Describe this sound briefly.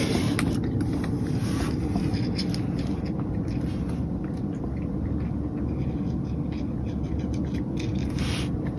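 A cat eating from a dish: irregular wet chewing with small crunches and clicks, over a steady low hum.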